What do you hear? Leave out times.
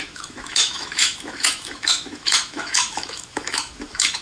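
Close-miked chewing of grilled abalone.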